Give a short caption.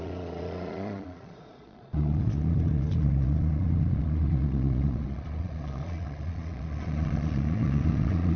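Vehicle horns blowing long blasts over running truck engines.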